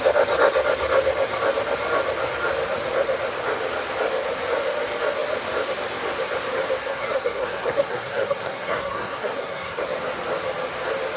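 An O-gauge model steam locomotive and its freight cars rolling past close by: a steady rumble of metal wheels on three-rail track, loudest in the first second as the locomotive goes by, then even as the tank cars and reefers follow.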